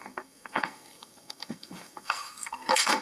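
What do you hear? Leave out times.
Hard plastic monitor-stand parts being handled and fitted together, making sharp clicks and knocks.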